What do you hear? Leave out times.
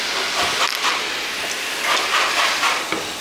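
Braised cabbage hissing as it simmers in a frying pan.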